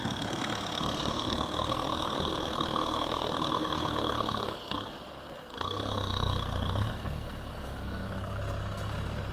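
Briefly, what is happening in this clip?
Kubota M6040SU tractor's diesel engine working as the tractor pushes sand with its front blade.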